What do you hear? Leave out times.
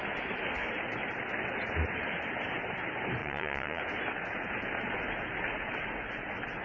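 Steady hiss of an old, band-limited sermon recording.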